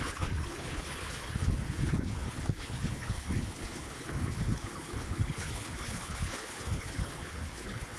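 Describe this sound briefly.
Water rushing and splashing around a small boat on the move.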